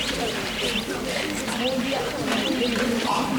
Boven-Suriname, Suriname - school children sing national anthem in the morning before class in Pokigron
school children sing national anthem in the morning before class in Pokigron
7 May, 08:04